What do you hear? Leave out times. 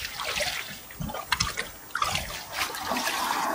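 Small waves lapping and trickling against a concrete shore, with a few light knocks and clicks scattered through.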